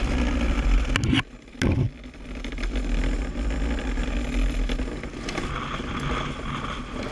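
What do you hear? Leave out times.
DN iceboat under sail: a steady low rumble and hiss from the steel runners on the ice and wind on the microphone, swelling and easing.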